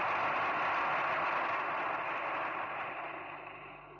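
Audience applause at a speech, loud at first and fading away steadily toward the end, heard through an old, muffled, narrow-band recording.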